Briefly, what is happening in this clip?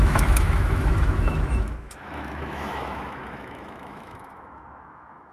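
Engine and road rumble inside a moving car as it heads to pull over.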